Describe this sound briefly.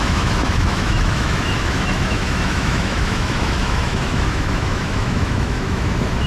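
Wind buffeting the microphone over a steady outdoor hiss.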